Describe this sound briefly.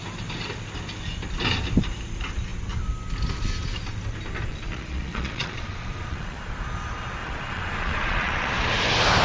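Road traffic.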